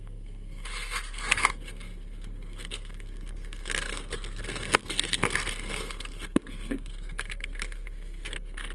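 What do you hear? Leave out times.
Handling noise from a small camera being fitted and adjusted inside a pickup cab.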